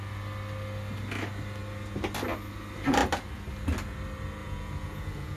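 Steady electric hum of a Myford Super 7 lathe running, with a few sharp knocks and clatters about one to three and a half seconds in.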